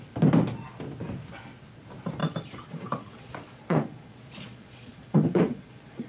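Glassware knocking and clinking on a wooden bar counter as a bartender sets up a drink: a series of separate sharp knocks and clinks, about seven in all.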